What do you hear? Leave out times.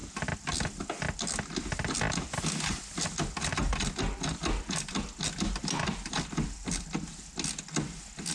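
Hand ratchet with an 8 mm socket clicking in quick runs as it backs out small bolts.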